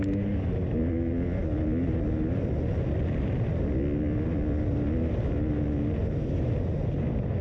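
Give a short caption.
2020 KTM 250 four-stroke motocross bike's single-cylinder engine, heard close up from the rider's helmet, revving up and dropping back again and again as it is ridden hard through the gears.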